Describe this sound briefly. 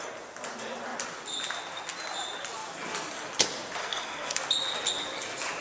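Table tennis balls clicking off bats and the table during a rally, with more clicks from play at neighbouring tables, over a background of voices in a large hall.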